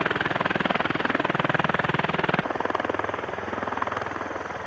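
V-22 Osprey tiltrotor's proprotors beating with a rapid, even chop. About halfway through the sound drops abruptly to a quieter, thinner rotor beat.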